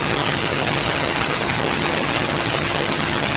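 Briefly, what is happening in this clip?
Steady rush of water spilling over a low concrete dam into a waterfall, an even hiss that does not change, with two faint clicks.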